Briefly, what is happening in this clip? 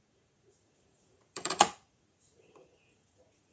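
Sharp plastic clicks and knocks from a LEGO Galaxy Explorer model being handled, scattered with quiet between.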